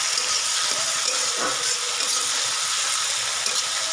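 Spice paste sizzling steadily in hot oil in a karai while a metal spatula stirs and scrapes it around the pan: the masala being fried down (koshano).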